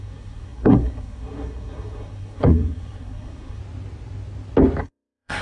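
Three sharp knocks about two seconds apart, each with a short low thud. The sound cuts out for a moment near the end.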